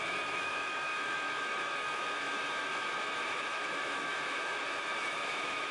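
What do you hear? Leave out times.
SNECMA Atar 09C turbojet of a Mirage III heard from inside the cockpit, running on the ground.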